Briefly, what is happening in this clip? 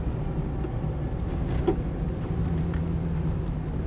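Land Rover 90's V8 engine, fitted with an Edelbrock four-barrel carburettor, running under way and heard from inside the cabin with road noise.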